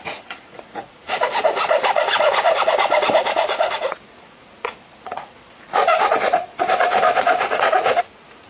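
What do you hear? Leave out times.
Hand file rasping against the edge of a project enclosure: a few short scrapes.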